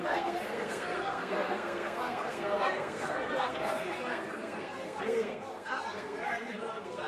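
Crowd of many people chattering, a continuous blend of overlapping indistinct voices with no single speaker standing out.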